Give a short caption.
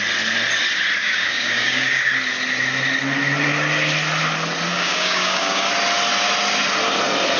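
Volvo 740 sliding sideways with its tyres squealing, while the engine revs rise and fall over and over.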